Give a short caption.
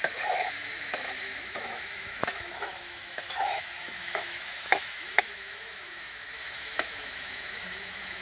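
Raw prawns frying and sizzling in a steel kadai.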